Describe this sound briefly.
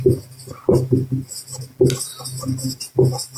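Marker pen writing on a whiteboard.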